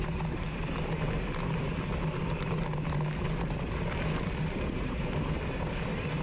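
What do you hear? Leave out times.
Mountain bike rolling fast down a dirt singletrack, heard from a handlebar-mounted action camera: continuous tyre and frame rattle over the dirt with wind noise on the microphone and a steady low hum.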